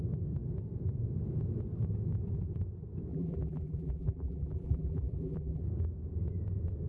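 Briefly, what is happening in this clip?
Boeing 737-700 on its landing rollout, heard from inside the cabin: a loud, steady low rumble of the jet engines and the wheels running on the runway, with a steady hum over it.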